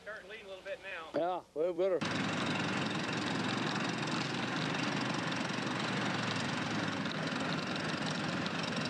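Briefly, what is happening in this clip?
Steam donkey yarding engine working its main lines.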